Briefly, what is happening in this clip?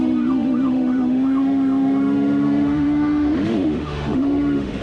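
Police siren on a fast yelp.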